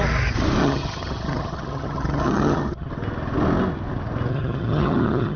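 Kawasaki KFX 400 quad's single-cylinder four-stroke engine running under the rider, its pitch rising and falling several times as the throttle is worked, with a second quad riding just ahead on the gravel track.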